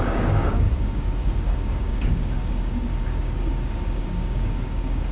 tourists in adjacent room got up early. their bathroom was build into our room, walls made out of plywood. sounds of shower and water flowing in pipes at different pressure. various pounding sounds as they move around their room. the recorder wasn't set to high gain so you can imagine how loud the sound of their shower was. interesting sonic experience in a hotel at five in the morning.